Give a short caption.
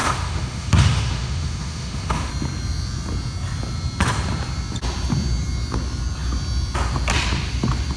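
Basketball bouncing on a hardwood gym floor and off the rim and backboard, in irregular thumps with a handful of much louder bangs, over a steady low hum.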